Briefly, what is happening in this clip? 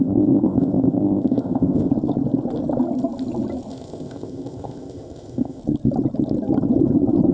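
Scuba diver breathing through a regulator, heard underwater.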